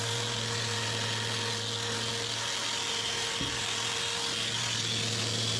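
Electric parquet floor sander running with a steady hum and the hiss of abrasive on wood, with one light knock partway through.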